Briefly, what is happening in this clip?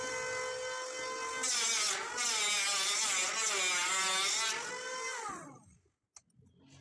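Handheld electric planer running and shaving a wooden plank, its motor whine wavering in pitch as the blade bites.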